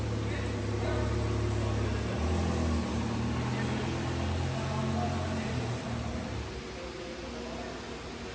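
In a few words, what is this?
car engine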